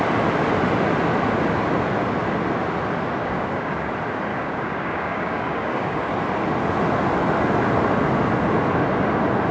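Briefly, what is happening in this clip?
Ocean surf breaking and washing up a sand beach.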